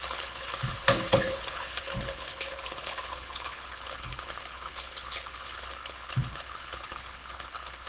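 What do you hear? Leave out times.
Fish balls, egg and shrimp sizzling in hot oil in a nonstick frying pan, with occasional knocks and scrapes of a spatula stirring them.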